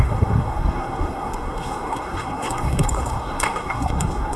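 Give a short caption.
Water poured and sloshing in the hollow of a granite wet-grinding stone as ground coconut is rinsed out and scooped up by hand with a steel bowl, with a few sharp clinks of the steel vessel against the stone.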